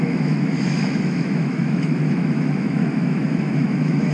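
Steady low hum and hiss inside a streetcar standing still.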